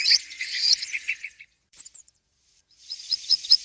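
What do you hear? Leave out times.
Stone-curlew (thick-knee) calls: a bout of high, wavering whistles.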